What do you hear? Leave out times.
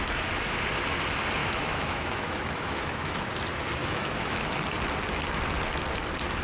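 Steady rain.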